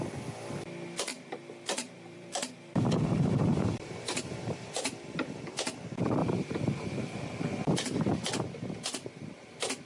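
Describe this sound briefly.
Nail gun firing brads into pine pallet-wood boards.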